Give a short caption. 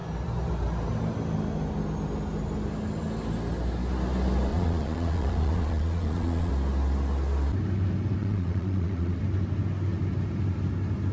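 Floatplane engine and propeller heard from inside the cabin, rising in pitch at full power during the takeoff run on the water.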